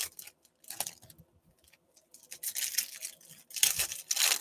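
Foil wrappers of Topps baseball card packs being torn open and crinkled by hand in a few short rips, the longest and loudest near the end.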